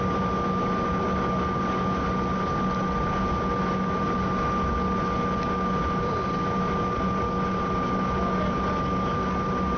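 Steady cabin noise of a CRJ-700 jet taxiing, its engines turning at low thrust: an even hum with a few steady tones running through it.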